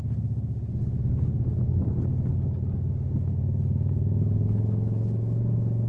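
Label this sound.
car engine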